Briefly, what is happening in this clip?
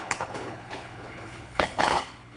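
Tableware clattering: bowls being moved and set down on a table and cutlery clinking.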